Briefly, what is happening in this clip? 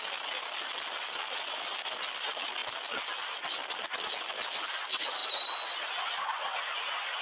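Steady road and wind noise from a moving car.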